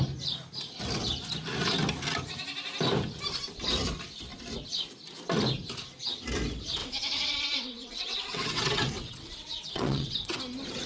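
Goats bleating, a string of separate calls every couple of seconds.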